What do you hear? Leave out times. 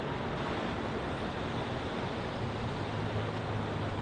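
Steady rumble and hiss of transport noise, an even roar with a low hum underneath that holds at a constant level.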